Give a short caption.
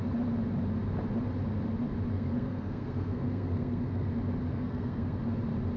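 Loud, steady drone inside a glider cockpit during an aerotow launch: the tow plane's engine and propeller ahead, with the rush of air past the canopy.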